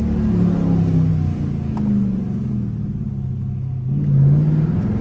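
Straight-piped 5.7-litre HEMI V8 exhaust of a 2021 Dodge Durango R/T, heard from inside the cabin while driving. The exhaust drone falls in pitch as the revs drop, then rises again about four seconds in as the SUV accelerates.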